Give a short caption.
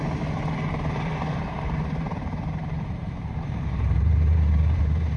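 Boeing AH-64 Apache attack helicopter hovering low to land, its main rotor and twin turboshaft engines running with a steady low drone that swells louder a few times.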